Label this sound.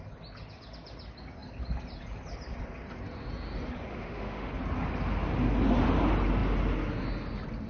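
stream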